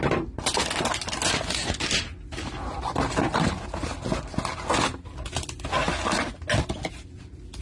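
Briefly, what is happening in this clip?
Cardboard hanger box of trading cards and its foil card packs being torn open and crinkled by hand, in irregular bursts of ripping and rustling.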